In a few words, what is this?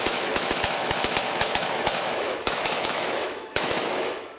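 rifle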